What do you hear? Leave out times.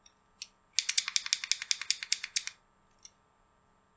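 Small push buttons on a Ulanzi VL40 pocket LED light being clicked in quick runs, several bursts of many clicks each.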